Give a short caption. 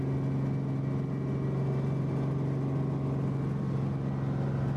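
Small helicopter's rotor and engine heard from inside the cabin during takeoff and low flight: a loud, steady low drone.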